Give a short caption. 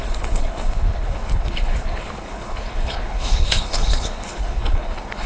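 Chewing and eating sounds of pork and rice eaten by hand, with many scattered sharp clicks and soft taps of fingers and food on a wooden platter.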